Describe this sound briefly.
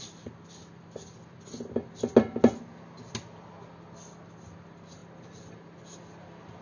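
Kitchen handling noises.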